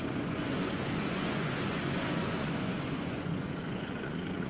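A commuter train rolling along a curved track, a steady rumble of wheels on rails.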